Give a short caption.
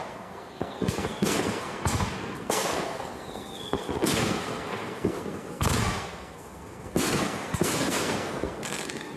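Aerial fireworks bursting overhead.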